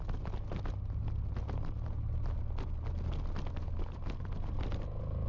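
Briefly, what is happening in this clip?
Honda XL700V Transalp's V-twin engine running steadily while riding, a low rumble under heavy wind buffeting on the microphone.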